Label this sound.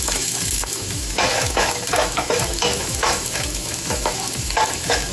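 frying garlic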